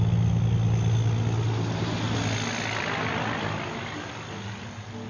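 Semi-truck driving past: a steady diesel engine hum, with tyre and wind noise that swells as it goes by about two to three seconds in, then fades away.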